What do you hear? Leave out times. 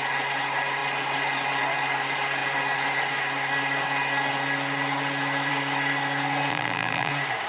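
Thermomix TM5 food processor blending a Thai red curry paste with coconut milk at speed 10, its top speed: a loud, steady high-speed whir with a high whine.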